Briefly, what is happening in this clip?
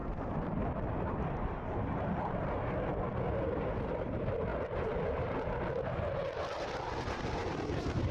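Dassault Rafale C fighter's twin Snecma M88 turbofan jet engines, loud and continuous as the jet flies a tight turn past.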